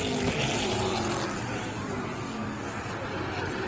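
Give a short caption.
NASCAR Pinty's Series stock cars' V8 engines running around the oval, the engine notes falling in pitch as cars go by and pull away.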